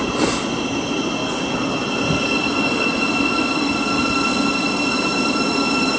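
Thameslink Class 700 Desiro City electric multiple unit moving slowly through the station: a steady rail rumble with a high, steady whine held over it.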